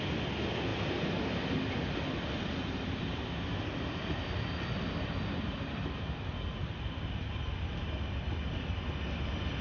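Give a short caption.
Colas Rail class 37 diesel locomotive.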